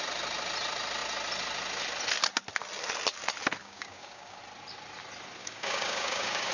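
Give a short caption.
A car engine running at idle while its tyre rolls slowly over plastic toys. Sharp cracking and crunching of plastic breaking under the tyre comes in clusters several times, with abrupt jumps between takes.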